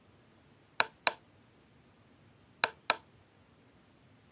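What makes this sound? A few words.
computer mouse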